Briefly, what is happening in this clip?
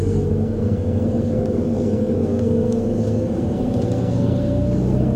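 An engine running steadily, its low hum drifting slowly in pitch.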